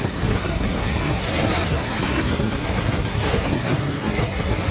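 Strong wind buffeting the microphone over a steady hiss of hail and heavy rain hitting the street, with no letup.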